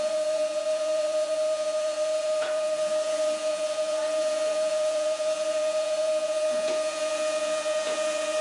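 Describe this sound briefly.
Canister vacuum cleaner running steadily, its motor giving a constant whine over the rush of suction air, with a few light knocks of the hose and nozzle.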